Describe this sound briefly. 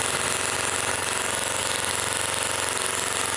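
Microcosm M12 miniature gasoline model engine running steadily with a fast, even mechanical chatter.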